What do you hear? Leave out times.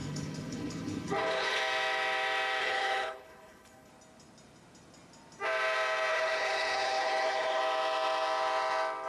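An Amtrak F40PH diesel locomotive's air horn sounds a series of blasts for the grade crossing as the train approaches: two long blasts, shorter ones, another long blast.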